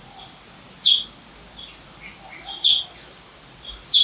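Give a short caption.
Wooden stakes being pounded into sandy ground with a stick.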